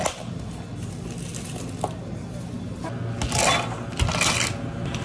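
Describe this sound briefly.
Ice scoop digging into an ice bin with two rattling scrapes.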